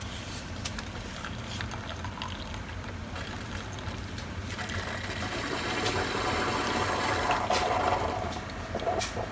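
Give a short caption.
Keurig single-serve coffee maker brewing a large cup.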